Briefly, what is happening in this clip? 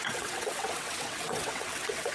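Bricklaying with a steel trowel: mortar scraped and spread, and bricks knocked into place, giving scattered clicks and scrapes.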